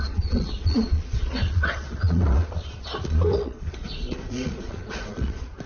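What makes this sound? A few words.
puppy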